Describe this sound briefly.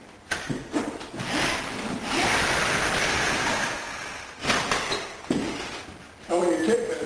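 FinishPro automatic drywall taper in use: drawn-out scraping and rustling of tape and mud, broken by frequent sharp clicks and knocks from the tool.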